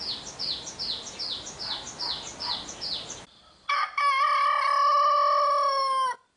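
A small bird calls a quick run of high notes, each falling in pitch, about three a second, over a faint hiss. About four seconds in, a rooster crows once: one long call of about two and a half seconds that stops abruptly.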